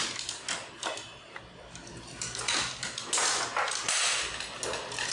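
Fiberglass tent frame poles with metal joints clattering and knocking against each other and a tile floor as they are handled and laid out: an uneven run of clicks and rattles, with a quieter lull about one and a half seconds in.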